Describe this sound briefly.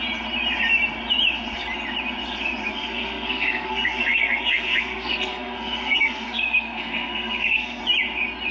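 Woodland songbirds chirping and calling, with many short downward-sweeping chirps and a few quick trills of four to six notes, over a steady background hum.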